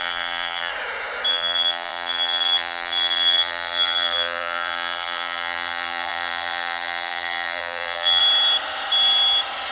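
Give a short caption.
1/14-scale RC hydraulic wheel loader running, a steady motor whine whose pitch dips and rises as it drives and works.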